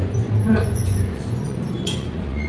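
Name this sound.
bangles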